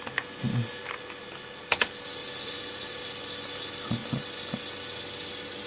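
Computer keyboard keys clicking a few separate times, the loudest a quick double click about two seconds in, over the steady hum and faint high whine of the running PC.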